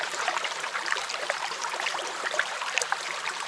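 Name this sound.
creek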